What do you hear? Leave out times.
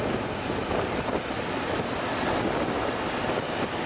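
Steady engine and road noise from a vehicle driving slowly along a street, an even rumble with no distinct events.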